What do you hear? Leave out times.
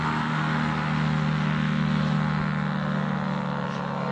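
Poor Boy ultralight airplane's engine and propeller running at full power on the takeoff and climb-out.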